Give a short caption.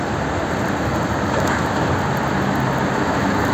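Road traffic on a town street: the noise of passing vehicles, growing slowly louder as one comes nearer.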